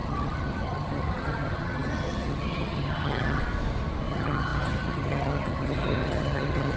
Sanchong, New Taipei city - Taipei Bridge MRT stations